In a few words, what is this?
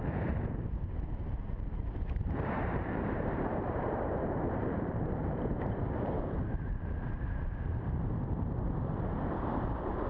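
wind noise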